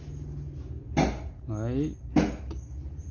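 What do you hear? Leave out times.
Metal tweezers clicking sharply against the metal tabs of a small slide-type record switch as they are bent open to take the worn switch apart.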